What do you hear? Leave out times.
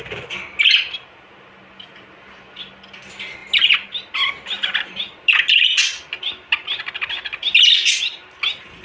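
Caged budgerigars chirping and squawking: many short, irregular calls, a few of them louder, with brief lulls in between.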